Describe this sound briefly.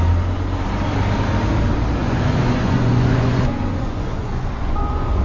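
Scania G-cab truck's diesel engine and road noise heard from inside the cab as it pulls away and drives.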